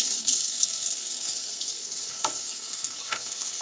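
A steady, water-like hiss, with two light clicks, likely a spoon touching the pot, about two and a half and three and a half seconds in.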